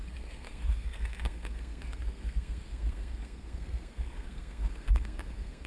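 Low rumble of wind and ride vibration on a GoPro's microphone as a mountain bike rolls over a gravel road, with scattered knocks from bumps and one sharp thump about four and a half seconds in.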